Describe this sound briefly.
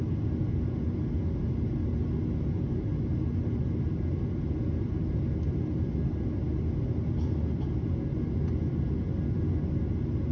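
Jet airliner's engines and rushing air heard inside the passenger cabin during the climb after takeoff: a loud, steady low rumble that stays even throughout.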